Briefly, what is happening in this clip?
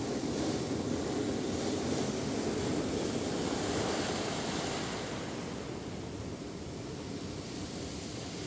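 Ocean surf breaking over a rocky shore: a continuous rush of crashing and foaming water.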